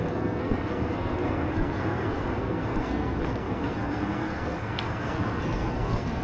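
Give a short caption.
A car passing on the road.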